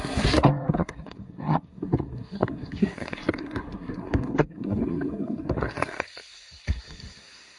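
Rushing water of a woodland waterfall cascading over rock, heard right up close, with heavy rumbling buffeting and many knocks on the microphone for the first six seconds or so. The buffeting cuts out about six seconds in, leaving the steady rush of the falls at a lower level.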